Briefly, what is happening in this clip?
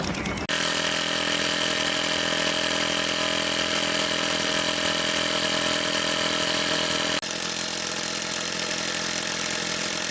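Mamod model steam engines running steadily at speed, each with its oscillating brass cylinder driving a spinning flywheel: first a Mamod MM2.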